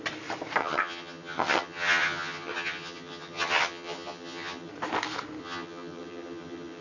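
Pages of a small printed booklet being turned and handled: a string of short paper rustles and flicks.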